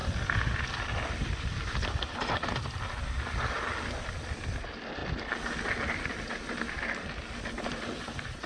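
Trek Remedy mountain bike rolling along a dirt trail while being ridden: wind rumbling steadily on the microphone, over the tyre noise, with scattered light clicks and rattles.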